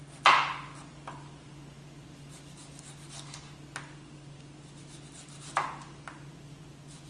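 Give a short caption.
Chef's knife slicing a tomato into thin rounds on a cutting board.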